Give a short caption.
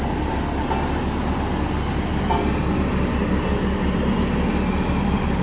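Vibratory road compactor at work.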